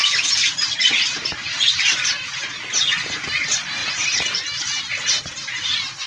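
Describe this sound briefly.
A colony of caged zebra finches calling: many short, high calls overlap into a steady chatter.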